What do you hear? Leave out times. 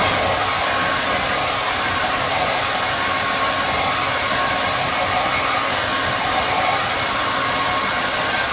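Handheld hair dryer switched on and blowing steadily.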